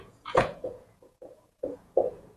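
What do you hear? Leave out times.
Marker pen writing on a whiteboard: a string of short, faint strokes, about a dozen spread irregularly.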